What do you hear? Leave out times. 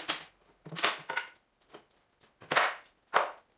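A wooden shipping crate being hammered and pried open.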